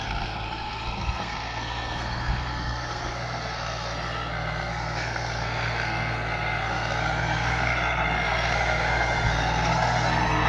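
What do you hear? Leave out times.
Tractor engine running steadily and growing louder as it comes closer.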